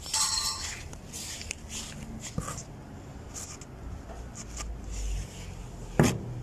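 Handling noise from a hand-held phone: scattered rubbing and small clicks, a brief rasp just under half a second in, and one sharp knock about five and a half seconds in.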